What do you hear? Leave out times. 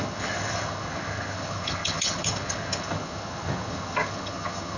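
Lego pieces clicking as they are pressed onto a small brick-built model.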